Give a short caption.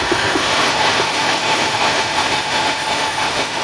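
Green peas sautéing in hot olive oil in a frying pan: a steady sizzle with a few faint ticks.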